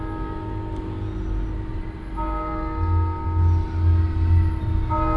At the church of Diekirch listening to the evening bells on a windy summer evening mixed with the sonor sound of traffic from the streets nearby.
international village scapes - topographic field recordings and social ambiences
Luxembourg, 8 August 2011, ~20:00